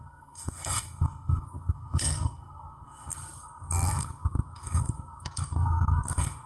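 Fingers tapping and handling a smartphone: irregular sharp clicks and soft knocks, about one a second.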